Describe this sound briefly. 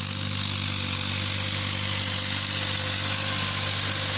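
Diesel tractor engine running steadily under load as it pulls a rotary tiller through flooded, muddy paddy ground.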